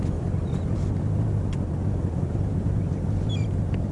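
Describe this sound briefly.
Boat engine idling, a steady low hum.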